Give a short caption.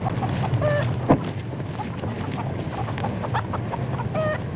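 Chickens clucking.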